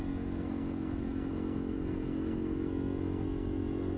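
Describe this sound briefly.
Yamaha TW200's single-cylinder four-stroke engine running at steady revs under way.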